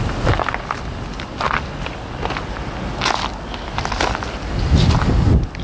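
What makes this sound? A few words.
footsteps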